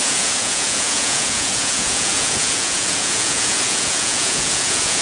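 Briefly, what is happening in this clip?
Loud, steady rush of a large waterfall, Teerathgarh Falls on the Kanger River, pouring into its plunge pool at close range.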